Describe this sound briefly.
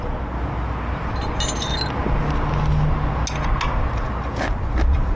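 A metal 17mm wrench being handled.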